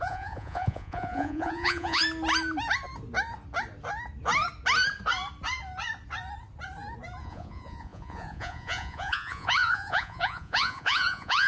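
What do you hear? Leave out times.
Young puppies whimpering and yelping: high-pitched, wavering cries in quick runs with brief lulls, ending in a burst of rapid yips.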